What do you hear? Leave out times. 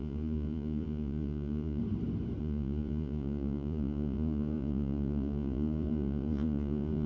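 Cabin noise of a Boeing 737-700 taxiing: a steady rumble from its CFM56 engines at idle, with a faint steady whine on top.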